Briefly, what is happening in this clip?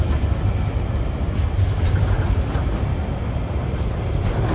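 Freight wagons of a passing train rolling by close: a steady rumble of steel wheels on the rails, with scattered sharp clicks and clacks from the wheels and running gear.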